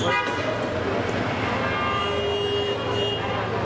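Vehicle horns over steady traffic noise: a short toot about a quarter second in, then a longer steady horn note from about two seconds in that lasts just over a second.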